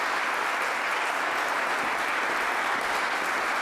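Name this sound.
applause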